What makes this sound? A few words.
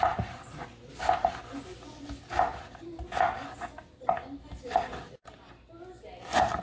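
knife chopping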